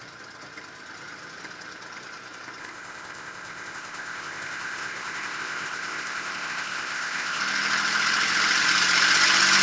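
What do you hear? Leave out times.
P-51 Mustang's Packard Merlin V-12 engine running at low power, heard from inside the cockpit.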